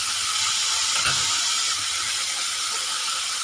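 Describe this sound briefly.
Spatula clicking and scraping in a nonstick kadhai of frying onions.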